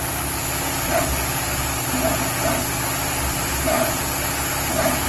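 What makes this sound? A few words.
motorcycle engine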